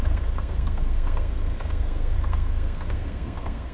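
Computer keyboard keys pressed lightly and irregularly, about a dozen faint clicks, over a steady low hum.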